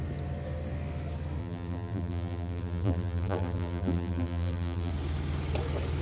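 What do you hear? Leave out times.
Truck engine idling steadily.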